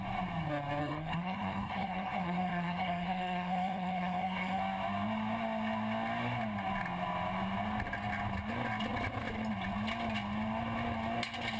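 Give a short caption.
Rallycross car's engine running hard under racing load, heard from inside the cabin, its pitch dipping briefly and climbing again many times through the lap.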